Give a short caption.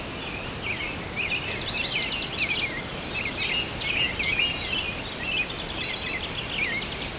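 Small birds chirping and twittering in many short, broken calls over a steady thin high-pitched tone and a faint hiss.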